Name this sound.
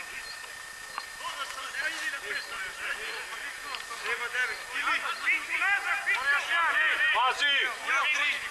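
shouting voices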